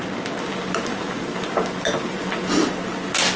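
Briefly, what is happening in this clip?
Spinach and mushroom mixture sizzling softly in a frying pan, with scattered sharp clicks and taps of a small spoon against a glass jar of garlic and the pan.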